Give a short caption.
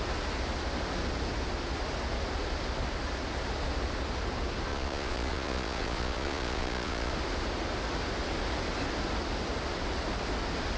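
Steady rush of sea water and wind on the deck of the ferry Blue Star Patmos under way, over a low rumble.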